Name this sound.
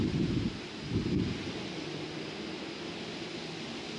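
rally car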